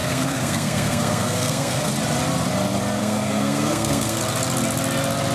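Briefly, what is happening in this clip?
Several demolition derby minivans' engines revving hard at once, their pitches rising and falling over one another without a break.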